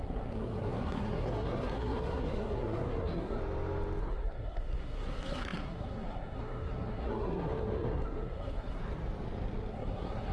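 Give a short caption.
Motor scooter engine running while riding at town speed, with steady wind and road rumble on the mount-camera microphone. Several drawn-out engine notes sag slowly in pitch as the throttle eases, and there are a couple of brief knocks.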